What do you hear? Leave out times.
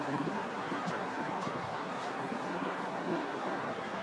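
Fountain jets splashing steadily into a stone basin.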